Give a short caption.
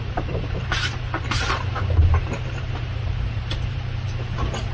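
Close-miked eating sounds: chewing and wet mouth noises of someone eating rice and stew, with scattered clicks of a plastic spoon and fork against a plastic takeout tray and two dull thumps.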